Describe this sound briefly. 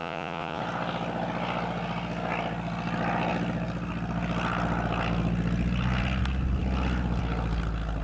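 Single propeller engine of a Piper Cub-type light aircraft droning steadily as it flies low past on arrival.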